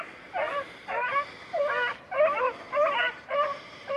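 Beagle baying on a hare's scent, a run of bending, goose-like yelps at about two a second, the hound giving tongue as it follows the trail.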